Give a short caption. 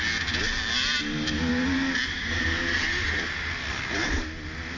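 Two-stroke motocross bike's engine revving up and falling back again and again as it is ridden hard, under a heavy low wind rumble on the helmet-mounted microphone. A few sharp knocks cut in.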